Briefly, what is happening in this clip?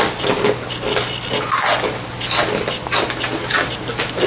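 Two children biting and chewing Pringles potato chips, with irregular crisp crunches.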